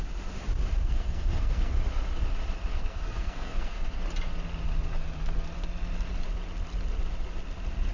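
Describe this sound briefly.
Rollback tow truck's engine running steadily as the loaded truck creeps across a grassy field, under a heavy low rumble of wind on the microphone.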